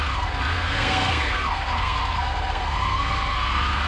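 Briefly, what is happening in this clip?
Side-by-side off-road vehicle engine running steadily, with a whine that wavers up and down in pitch.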